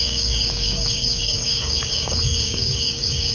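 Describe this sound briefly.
Steady chorus of night insects, a high, rapidly pulsing chirring that goes on unbroken.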